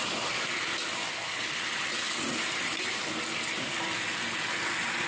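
Eggplant sizzling in a hot wok as a metal spatula stirs it, with a steady frying hiss and a few sharp scrapes and knocks of the spatula against the pan.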